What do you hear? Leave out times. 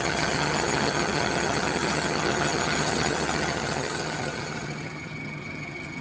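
FARMI CH260 HFC double-disc wood chipper running steadily under load, chipping sawmill slabs and tree tops fed in by a crane grapple.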